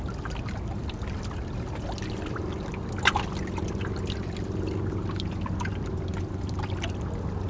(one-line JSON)
{"title": "Red Flynn Dr, Beacon, NY, USA - Hudson River at Pete And Toshi Seeger Riverfront Park", "date": "2017-10-05 15:20:00", "description": "Hudson River at Pete And Toshi Seeger Riverfront Park, Beacon, NY. Sounds of the Hudson River. Zoom H6", "latitude": "41.51", "longitude": "-73.99", "altitude": "2", "timezone": "America/New_York"}